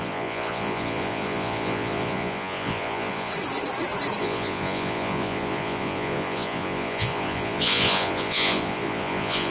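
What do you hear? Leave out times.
Felt-tip marker scratching faintly on paper during colouring.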